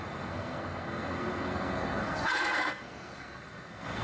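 Mercedes-Benz tour bus engine running as the bus drives past, with one short, loud horn blast about two and a half seconds in.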